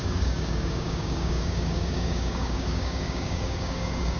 Xinguang Rd., Pingzhen Dist. - The train runs through
Next to the tracks, Cicada cry, traffic sound, The train runs through, The microphone is placed in the grass
Zoom H2n MS+ XY